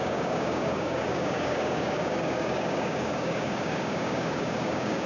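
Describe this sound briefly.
Steady drone of a Pitts aerobatic biplane's piston engine and propeller in flight, mixed with rushing wind noise, heard from the cockpit.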